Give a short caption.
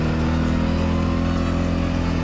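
CF Moto 520L ATV's single-cylinder engine running steadily under way, its note stepping up and down a few times as the throttle changes.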